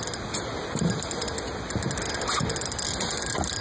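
Fishing reel ticking irregularly as line is wound in on a hooked fish, with a few soft knocks.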